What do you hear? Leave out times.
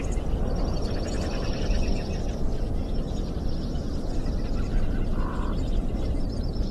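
Nature ambience: birds chirping and other animal calls coming and going over a steady low rush.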